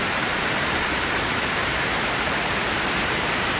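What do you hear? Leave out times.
Fast-flowing mountain river rushing over rocks.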